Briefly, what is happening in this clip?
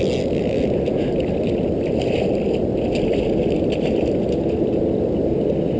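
Small outboard motor on a fishing boat running steadily at trolling speed, heard muffled as a low rumble.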